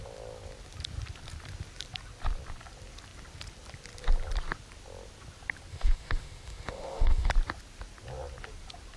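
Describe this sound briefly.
Underwater sound of the camera rig moving along a mussel-covered bottom: irregular low knocks and thumps with scrapes and short rushes of water noise.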